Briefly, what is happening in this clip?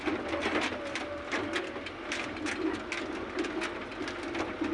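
A vehicle engine drones steadily while the vehicle jolts along a rough, muddy dirt road. Frequent short rattles and knocks run through it.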